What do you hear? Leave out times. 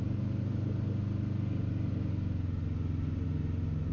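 Kawasaki KRX 1000 side-by-side's parallel-twin engine heard from on board.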